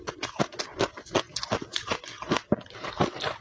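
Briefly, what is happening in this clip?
Close-miked crunching and chewing of blender-crushed powdery ice eaten by the spoonful: rapid, dense crunches in long runs, with a few brief lulls between mouthfuls.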